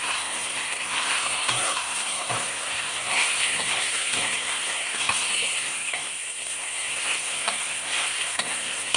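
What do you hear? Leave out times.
Chicken pieces sizzling as they fry in a wok, with a metal spatula scraping and clicking against the pan as they are stirred.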